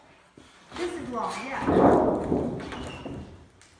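A large thin aluminum sheet flexes and wobbles with a warbling, rattling rumble as it is lifted and stood on edge. The sound starts about a second in, swells loudest around two seconds in, then dies away.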